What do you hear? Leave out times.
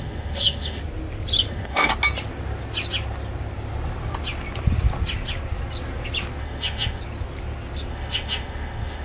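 Cutlery and dishes clinking: irregular sharp clinks of spoons knocking against bowls and plates, a few of them louder, with birds chirping in the background.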